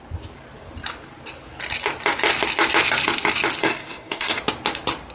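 Square AB crystal rhinestone drills pouring from a plastic tray into a small plastic bag: a quick, dense run of tiny clicks and plastic rustling that starts about two seconds in.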